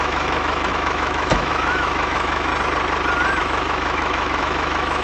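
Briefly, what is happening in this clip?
Tractor engine running steadily with a low, even drone.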